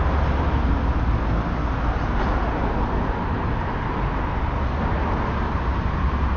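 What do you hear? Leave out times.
Steady city street traffic noise.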